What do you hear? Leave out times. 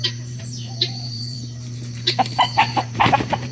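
Chicken clucking.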